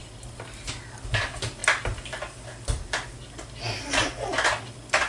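Scattered light knocks and clinks mixed with short bursts of rustling, like things being handled in a kitchen.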